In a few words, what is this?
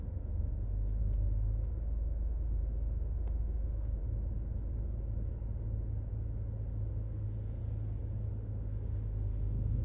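car engine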